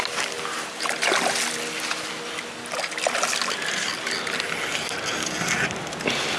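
A hooked snook thrashing and splashing at the water's surface, with scattered sharp clicks and a faint steady hum that fades out about halfway through.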